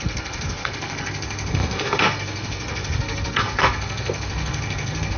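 A few sharp clicks of a small screwdriver and a loose metal bracket from an iPhone's connector shield being handled and set down on a wooden tabletop: one about two seconds in, then two close together about a second later, over a faint steady hum.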